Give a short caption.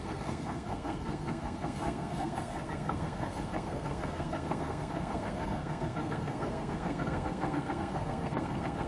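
Small home-built gamma-type Stirling engine running well, its flywheel, crank and pistons making a steady mechanical running sound that grows gradually a little louder.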